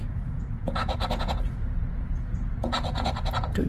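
A scratch-off lottery ticket being scratched to uncover its number spots, in two short bursts of quick scratching strokes, one about a second in and one near three seconds.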